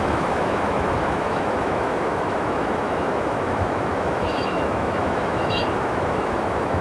Sasino, coastal forest strip - rattle in the forest
while walking in the woods i noticed these distant clanks breaking through strong wind and leaf rattle. couldn't figure out what it was, a few minute search was not successful. i was walking around it but couldn't quite pinpoint it. a sound secret of the coastal forest.
województwo pomorskie, Polska, 29 June